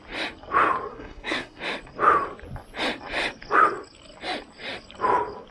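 Heavy, rhythmic breathing of a cyclist climbing a hill: quick huffing breaths, with a voiced, falling exhale about every second and a half.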